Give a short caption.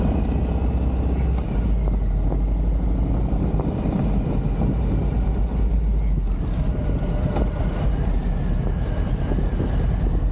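Motorcycle riding at road speed: a steady low engine drone with wind and road noise over it.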